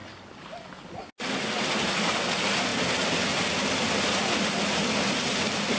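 Wallender Born cold-water geyser erupting: a loud, steady rush of spouting and splashing water that starts abruptly about a second in, after a quieter stretch.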